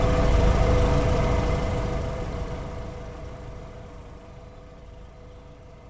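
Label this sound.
vehicle engine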